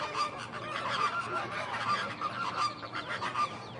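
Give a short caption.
A flock of flamingos calling, with many goose-like calls overlapping throughout.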